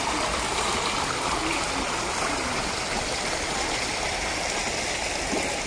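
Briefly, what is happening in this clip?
Shallow forest stream running over rocks: a faint, steady rush of water.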